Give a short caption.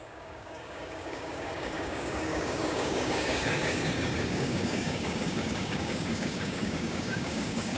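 Freight train hauled by a ZSSK class 131 twin-unit electric locomotive growing louder as it approaches.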